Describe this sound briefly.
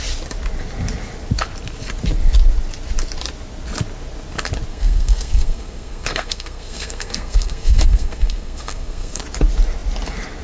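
Trading cards being handled on a table: scattered light clicks and taps as the cards are flicked through and squared, with a few soft knocks as they are set down.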